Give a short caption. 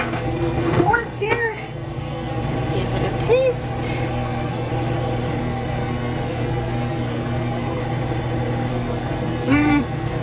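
Kitchen range hood fan running with a steady hum.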